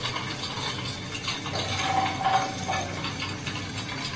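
Tin pop-pop (putt-putt) toy boat running on water, its steam-heated diaphragm boiler making a fast, faint popping. A faint steady tone comes in briefly about two seconds in.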